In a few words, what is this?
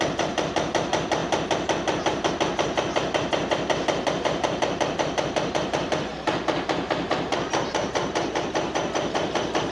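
hydraulic breaker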